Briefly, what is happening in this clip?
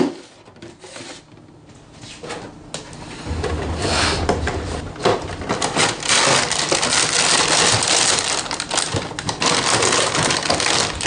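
Kitchen handling sounds: a ceramic bowl and dishes clinking and knocking on a counter, milk poured from a plastic jug into the bowl.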